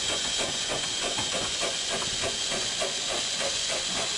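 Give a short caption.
SECR P class 0-6-0 tank engine No.323 'Bluebell' starting a shunting move: a steady hiss of steam.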